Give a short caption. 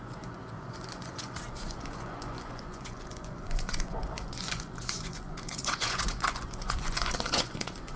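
A foil wrapper on a pack of baseball trading cards being crinkled and torn open by hand.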